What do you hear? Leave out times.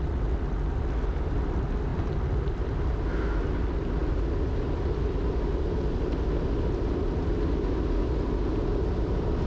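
Steady wind rush on the microphone mixed with tyre noise on a rough chip-seal road while moving along at speed, with a few faint ticks scattered through.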